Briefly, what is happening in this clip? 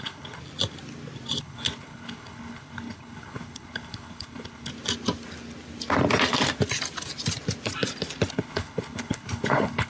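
Short bursts of scratching and scraping, about five of them, with scattered light clicks and taps in between: small hand tools working on phone parts.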